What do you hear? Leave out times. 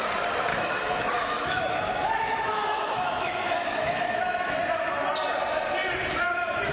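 Live basketball game sound in a gym: a ball bouncing on the hardwood, sneakers squeaking, and players' and spectators' voices echoing in a large hall.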